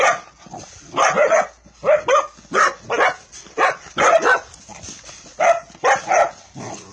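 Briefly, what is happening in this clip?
Vizsla puppies and dogs barking and yipping over and over, many short barks in quick succession.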